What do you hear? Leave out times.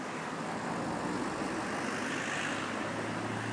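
A road vehicle passing along the street.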